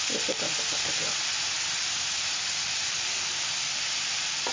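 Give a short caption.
Chopped broad beans frying in oil in a metal pan, a steady sizzle.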